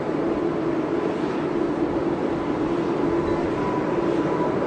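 Boeing 777 jet engines at takeoff thrust as the airliner accelerates down the runway: a steady, loud jet rumble with a humming tone, slowly growing louder toward rotation.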